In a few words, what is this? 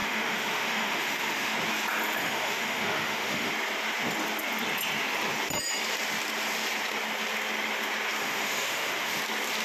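clutch plates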